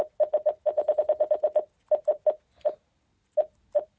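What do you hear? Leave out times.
TYT MD-9600 radio running OpenGD77 firmware giving short keypress beeps as its menus are scrolled. The beeps are brief, all at one pitch, and irregularly spaced.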